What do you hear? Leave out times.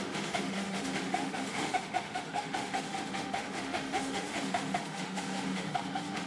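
Supari (areca nut) cutting machine running steadily, its motor humming under a fast, even clatter from the cutter slicing the nuts.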